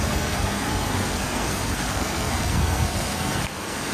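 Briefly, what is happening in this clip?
Steady rushing noise with no clear pitch.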